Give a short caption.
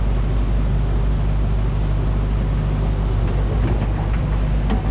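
Heavy rushing of water released through the opened beaver dam, a steady torrent, over the constant hum of an excavator's diesel engine.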